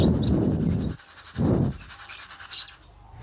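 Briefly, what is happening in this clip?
Budgerigars chirping and chattering throughout.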